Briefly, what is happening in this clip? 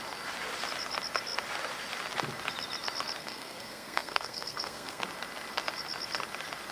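Summer cicadas droning steadily.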